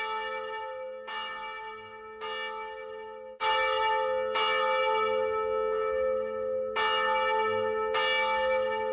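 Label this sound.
bell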